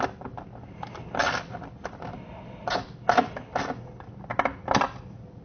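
A hand tool loosening small bolts on a plastic motorcycle rear fender: short, irregular metallic clicks and brief scrapes, with a slightly longer rasp about a second in.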